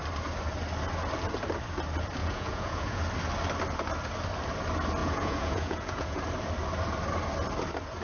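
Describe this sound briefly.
15-inch-gauge steam locomotive 'The Bug' running along the line, heard close up from its injector pipe: a steady loud mechanical running noise with a deep rumble underneath and irregular sharp clicks of the wheels on the track.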